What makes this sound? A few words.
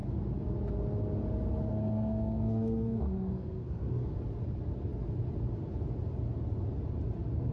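car exhaust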